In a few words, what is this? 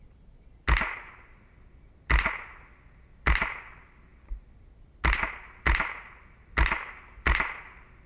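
rifle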